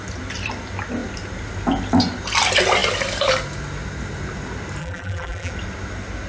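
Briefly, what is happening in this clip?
Water poured from a plastic measuring cup into a stainless-steel pot of sugar for syrup.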